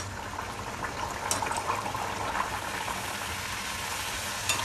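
A maida-dough puri deep-frying in hot oil in a steel pan: a steady sizzle of bubbling oil, with a few light clicks.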